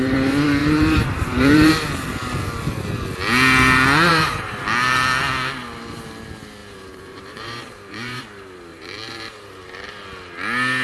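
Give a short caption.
A small youth dirt bike's engine is revved in repeated short bursts of throttle, rising and falling in pitch as it rides the track.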